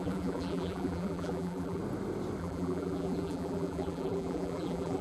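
Steady hum and hiss of aquarium air pumps and a bubbling sponge filter.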